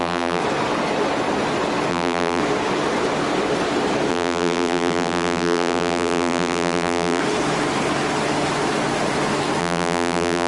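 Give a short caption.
Swimming-pool circulation water gushing from pipes into a concrete surge tank.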